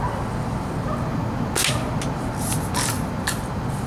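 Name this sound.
BB gun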